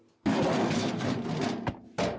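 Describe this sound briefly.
A large flat stone being tipped out of a metal wheelbarrow: several loud bursts of stone scraping and knocking on the barrow's steel tray.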